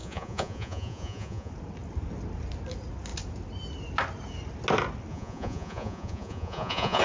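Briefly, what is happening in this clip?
Hand screwdriver backing screws out of a plastic air-conditioner interior unit: scattered small clicks and taps.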